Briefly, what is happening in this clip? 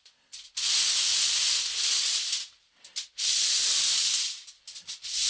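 Breath blown onto a sheet of tin foil held just in front of the mouth.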